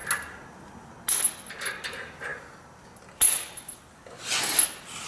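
A few sharp metallic clinks, each with a brief ring, the loudest about a second in and again about three seconds in: loose steel lug nuts being handled at a truck wheel hub.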